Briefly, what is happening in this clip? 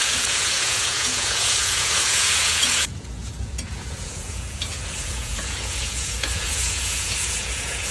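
Chunks of pork frying in hot rendered pork fat in a cast-iron cauldron.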